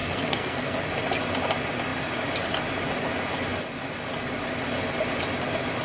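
Steady low hiss of a kitchen stove setting, with a few faint clicks and taps as soy sauce is spooned and poured from a bottle into a steel pot of pork broth.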